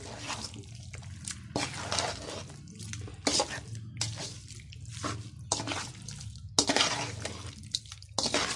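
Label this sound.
spoon stirring pot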